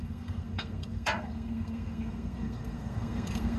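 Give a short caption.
A steady low drone from an engine or motor running nearby, with a few sharp metallic clinks of hand tools against the engine's valve gear.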